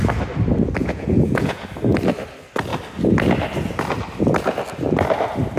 Soundscapes > Urban
Teufelsberg footsteps
walking around one of the Teufelsberg domes. Great space for reverberation